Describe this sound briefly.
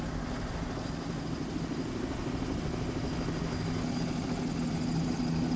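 A motor vehicle's engine running steadily while driving, with road and wind noise.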